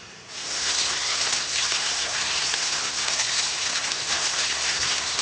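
Water spilling steadily over the rim of a stone fountain basin and splashing into a metal basin below, starting suddenly about half a second in.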